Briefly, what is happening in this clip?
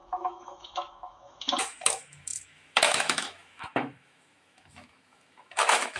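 Many small hard balls rolling and clattering down a wooden marble-run track, clicking against the wood and each other in a dense rattle. Later they come as separate sharp clicks and clinks as single marbles drop into a pile of marbles in a plastic toy dump truck.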